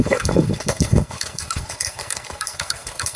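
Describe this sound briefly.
Irregular stepping on a rocky dirt trail.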